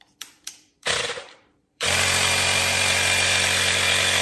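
Battery-operated handheld tire inflator: a few clicks as its PSI is set, a short hiss about a second in, then about two seconds in its compressor motor starts and runs steadily.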